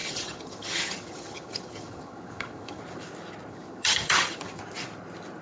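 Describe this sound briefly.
Plastic retaining clips of an MSI Thin A15 B7V laptop's bottom cover snapping loose as a thin plastic pick is worked along the seam.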